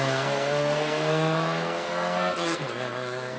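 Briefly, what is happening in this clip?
Rally car's engine accelerating hard through the gears.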